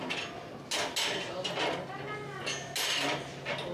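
Small household wares, ceramic dishes and a metal trivet, knocking and clattering as they are picked up and set back down on a wooden shelf: a few sharp clacks, the loudest about three seconds in.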